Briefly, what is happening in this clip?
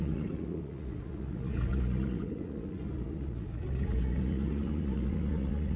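Rock crawler buggy's engine running under load at low speed, revving up and easing off as it crawls up steep rock ledges.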